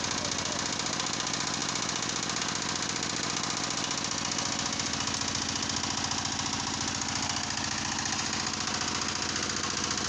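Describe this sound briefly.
Mini screw press for palm oil running under load, its screw forcing palm fruit fibre out past the cone, with a steady, fast mechanical clatter.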